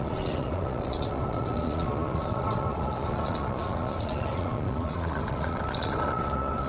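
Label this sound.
chirping animal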